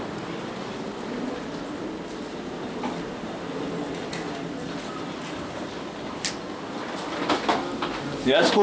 Ton de Leeuwstraat, Amsterdam, Netherlands - conservatorium Amsterdam
recorded and created by Marike Van Dijk